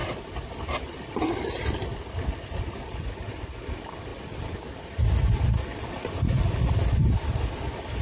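Steel spoon scraping and clinking against a steel pan as a vegetable stir-fry is scooped out, a few sharp clinks among softer scrapes. A low rumble comes in about halfway.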